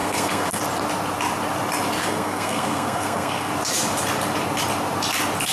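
Young macaques tearing and chewing crisp green vegetable leaves: scattered short crackles and crunches, a few of them louder around the middle and near the end, over a faint steady hum.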